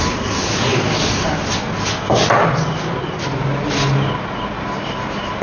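A board duster rubbing across a chalkboard, wiping it clean, then chalk tapping and scratching as writing begins. A brief sharp sound about two and a half seconds in is the loudest moment.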